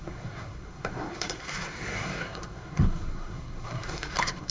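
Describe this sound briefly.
Handling noise from a steel desktop computer case being lifted, tilted and moved: scattered light clicks and rattles.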